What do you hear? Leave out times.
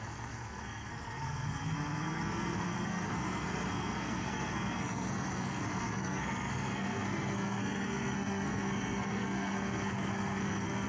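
Diesel engine of a 2011 International medium-duty truck running to drive the hydraulic hoist as its chipper dump bed raises.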